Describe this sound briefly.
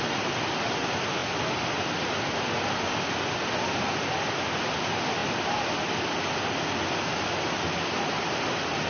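Steady rush of a waterfall cascading over rock ledges into a pool.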